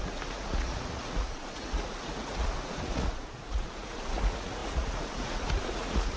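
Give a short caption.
Shallow river rapids rushing over stones, with wind buffeting the microphone in uneven gusts.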